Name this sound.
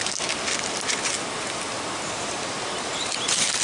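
leaves rustling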